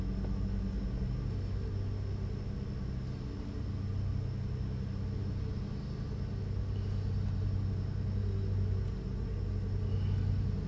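Steady low hum of room background, with a faint high whine above it.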